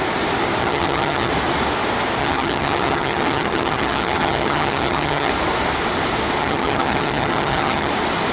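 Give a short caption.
Shallow rocky stream running over stones, a steady even rush of water.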